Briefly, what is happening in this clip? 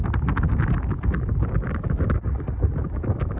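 Vehicle driving, a steady low rumble with wind buffeting the microphone, overlaid by a rapid, irregular clatter of small clicks and rattles.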